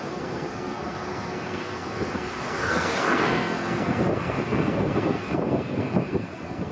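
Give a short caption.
New Taipei Ankeng light rail train running through on a test run, heard under heavy wind buffeting the microphone.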